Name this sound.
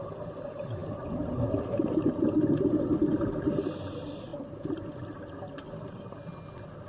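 scuba regulator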